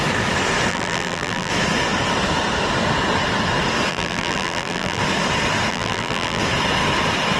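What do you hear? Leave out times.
Primus camping stove burner, fed by a hose from a fuel bottle, burning with a steady, even hiss.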